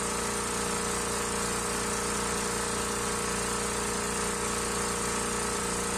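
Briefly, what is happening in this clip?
Hatlapa W 220 reciprocating air compressor running steadily under test: a constant mechanical hum with a fast, even beat.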